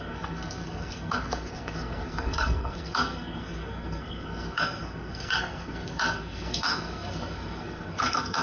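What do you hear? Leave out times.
About a dozen light, sharp clicks and taps at irregular intervals as food balls are coated by hand in small plastic bowls: bowls and hands knocking on the kitchen counter.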